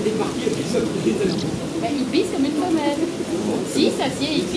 Chaumont-Gistoux, Belgique - In the garden
With the very good weather, people are eating in the garden. Recording of the garden ambiance from the road.
Chaumont-Gistoux, Belgium